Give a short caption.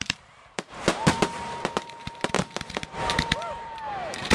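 Aerial fireworks going off in a rapid string of sharp bangs and crackles, with a few long, steady whistles between the bursts.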